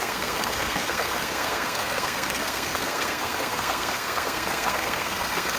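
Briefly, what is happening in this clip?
Stream running over moss-covered rocks: a steady, even rush of water.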